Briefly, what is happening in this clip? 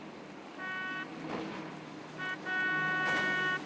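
Triple Mercury outboard engines on a Midnight Express center-console boat running at speed, with the hull slapping through the chop.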